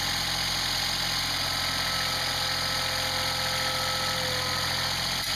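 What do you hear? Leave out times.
Kubota compact tractor's diesel engine idling steadily, with a slow, even pulse in its note.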